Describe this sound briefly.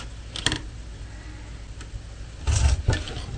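Irregular light clicks and taps of cardboard pieces being handled and worked by hand.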